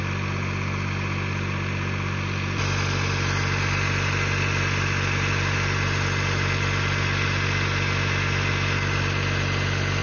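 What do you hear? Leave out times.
Tractor's diesel engine running steadily at constant speed, driving a centrifugal water pump through its PTO shaft.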